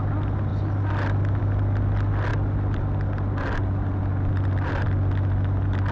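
Car engine and road noise heard from inside the moving car, a loud steady drone, with a short swish about every second and a quarter from the windscreen wipers sweeping a wet screen.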